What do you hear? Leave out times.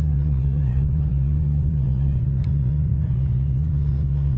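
Inside an Endeavour diesel railcar running at speed: a steady low drone from the diesel engine, with the rumble of the wheels on the track.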